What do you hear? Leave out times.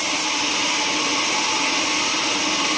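Band sawmill running steadily with its blade ripping lengthwise through a teak log, a constant loud machine noise.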